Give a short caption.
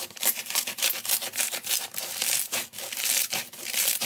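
Crunchy, grainy slime being squeezed and pressed by hand, giving a dense crackling and popping.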